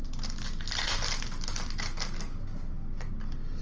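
A hockey card pack's foil wrapper being torn open and crinkled by hand, a dense rustle through the first two and a half seconds that then dies down to a few light ticks.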